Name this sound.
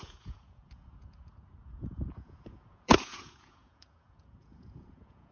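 pistol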